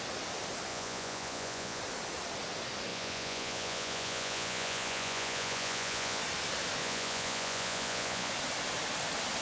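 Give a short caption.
Waterfall rushing: a steady, unbroken wash of falling water, loud enough to make talking hard.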